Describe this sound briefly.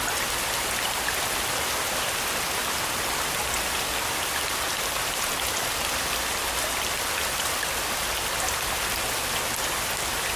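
Steady falling rain: an even hiss with many scattered sharp drop ticks, unchanging throughout.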